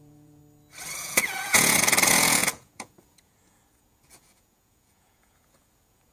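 A handheld cordless power tool runs in one burst of about two seconds. Its whine wavers as it spins up, then it buzzes steadily and loudly and cuts off. A few light knocks follow.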